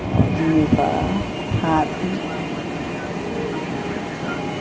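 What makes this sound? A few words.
voice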